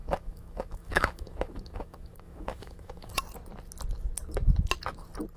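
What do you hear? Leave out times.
Close-miked mouth sounds of eating a thick creamy dessert off a spoon.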